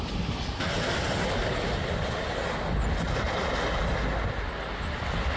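A wood fire in a metal fire pit crackling with a few sharp snaps, then, from about half a second in, the steady wash of sea waves on a rocky shore with wind rumbling on the microphone.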